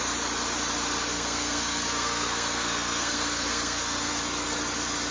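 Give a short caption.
Wood-Mizer LT35HD portable band sawmill running steadily, its engine driving the band blade through a pine cant.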